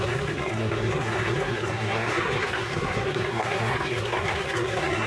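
Water washing and trickling along the aluminium jon boat's hull as it moves, over a steady hum from the 30-pound-thrust electric trolling motor.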